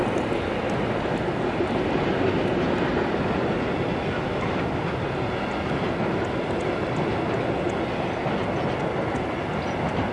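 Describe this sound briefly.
Freight train hauled by a DB class 232 "Ludmilla" diesel locomotive crossing a viaduct, its wagons rolling over the rails in a steady noise.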